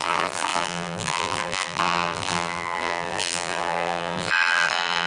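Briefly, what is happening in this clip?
Slime with foam beads being squished and handled in a plastic bowl: irregular sticky crackling and popping clicks.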